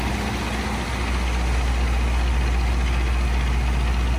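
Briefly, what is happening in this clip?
Parked ice cream trucks' engines idling with a steady low drone, with street traffic passing.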